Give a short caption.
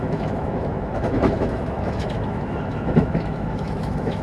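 Keio 9000 series electric train running at speed, heard from inside a motor car: a steady rumble of wheels on rail with scattered clacks over rail joints.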